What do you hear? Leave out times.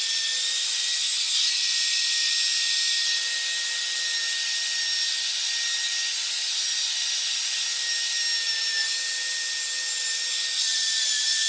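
Electric drill spinning a nylon brush attachment against glass mosaic tile: a steady motor whine over the hiss of the bristles scrubbing dried grout off the tile.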